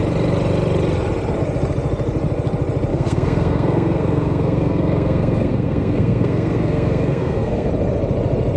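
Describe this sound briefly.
Yamaha Xmax scooter's single-cylinder engine running steadily at low speed as the scooter pulls away and rolls slowly along, with only small swells in engine note.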